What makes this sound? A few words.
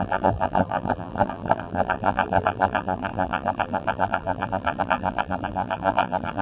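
scratch-off ticket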